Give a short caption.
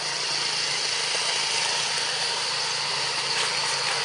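Steady outdoor forest ambience.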